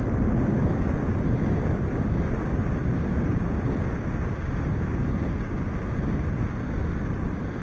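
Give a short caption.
Steady wind rumble on the microphone of a camera riding on a moving mountain bike on a tarmac lane. It dips a little.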